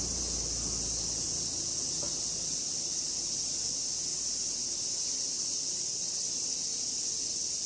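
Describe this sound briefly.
Steady, high-pitched insect chorus chirring without a break.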